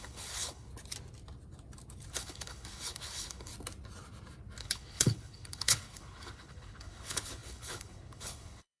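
Adhesive tape being pressed and rubbed onto a construction-paper rocket tube and fin, with paper rustling and a scatter of small clicks, two sharper ones about five and a half seconds in. The sound cuts out abruptly near the end.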